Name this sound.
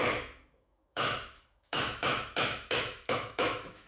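mallet and chisel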